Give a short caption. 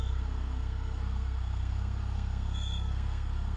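Tractor engine running steadily under load, pulling a plastic-mulch laying machine that shapes the strawberry bed with a roller, lays drip tape and covers it with plastic film.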